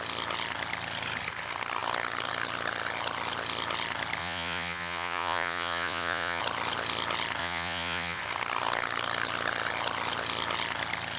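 P-51 Mustang's V-12 piston engine and propeller running steadily, a continuous even drone.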